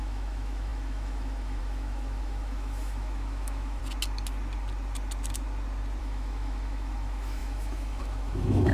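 Steady low hum in the background, with a few faint light clicks of a small screwdriver working at the plastic sensor housing on the end of a removed washing machine motor. About eight and a half seconds in comes a louder knock and rustle as the motor is handled and turned over.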